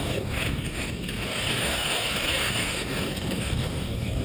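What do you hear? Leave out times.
Loud, steady rush of wind buffeting the camera microphone during a fast ski descent, mixed with skis scraping and hissing over the snow.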